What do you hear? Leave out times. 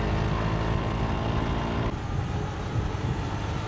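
A 125 cc petrol scooter engine runs steadily at cruising speed.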